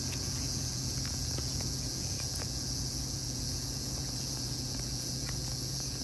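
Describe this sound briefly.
Steady high-pitched chorus of insects chirring, with a few faint clicks over it.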